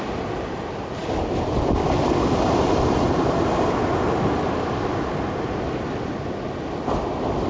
前洲子, 淡水區, New Taipei City - the waves
On the beach, Sound of the waves
Zoom H2n MS+XY
4 January 2017, 15:24